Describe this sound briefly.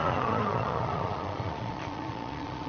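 Nuttall Generation 500 centre lathe's headstock gearing whining down in pitch as the chuck coasts to a stop, while its motor keeps humming steadily.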